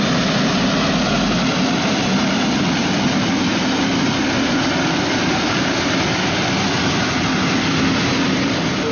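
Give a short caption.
Heisler geared steam locomotive No. 6 sounds its steam whistle in two long blasts with a short break between them.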